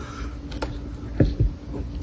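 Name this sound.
cat eating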